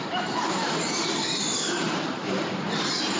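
Electric bumper cars running on the ride floor: a loud, steady mechanical din with high squealing tones that come and go, and voices under it.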